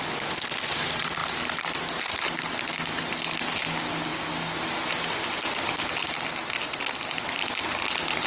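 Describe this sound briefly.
A Shih Tzu chewing and tugging at a yellow plastic snack packet.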